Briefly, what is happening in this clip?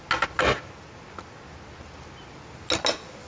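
Hand-work on a cutting mat: scattered taps and clicks as leather pieces and a metal ruler are picked up and set down.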